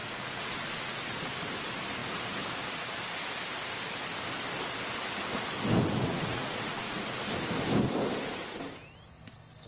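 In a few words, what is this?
thunderstorm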